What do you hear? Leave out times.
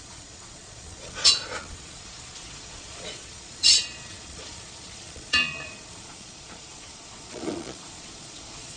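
Light clinks and knocks of a utensil on cookware.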